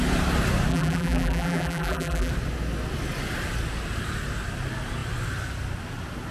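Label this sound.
traffic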